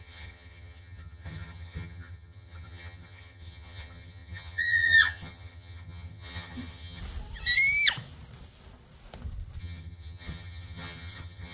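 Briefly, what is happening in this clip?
A cloth wiping and rubbing over a door's glass and metal panels, with three short, sharp, high squeaks.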